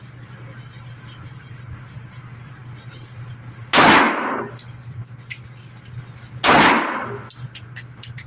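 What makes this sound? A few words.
pistol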